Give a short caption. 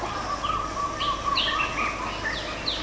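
Morning chorus of several birds chirping and calling.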